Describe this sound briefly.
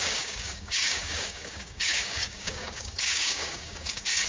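Dry dead yucca leaves being scraped up and gathered off grass and gravel.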